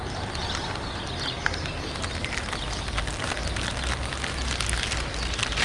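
Steady outdoor background hiss with many small scattered clicks and crackles, and a sharper click near the end.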